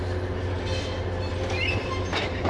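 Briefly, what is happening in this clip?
BR232 'Ludmilla' diesel locomotive running steadily as it slowly moves a line of dead ÖBB class 1014 electric locomotives, with a few short wheel squeals from the rails.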